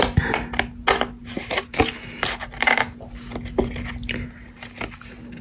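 Scissors snipping through paper, trimming the overhanging edge off a card panel: a series of short, irregular snips, the sharpest about a second and two and a half seconds in.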